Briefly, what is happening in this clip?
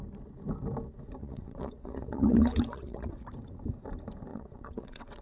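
Paper-and-plastic pasty packet crinkling and being torn open underwater, heard through a hydrophone: muffled, irregular crackling and rustling with water churning around the hands, with a few louder bursts.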